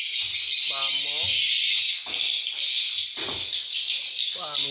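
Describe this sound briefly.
Swiftlet calls, a dense, high chirping that never lets up, inside a swiftlet house fitted with tweeter speakers that play such calls to lure the birds.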